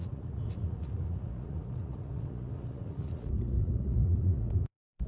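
Car interior road noise while driving slowly on a city street: a steady low rumble of engine and tyres. It gets louder about three and a half seconds in, then cuts out to silence for a moment near the end before resuming.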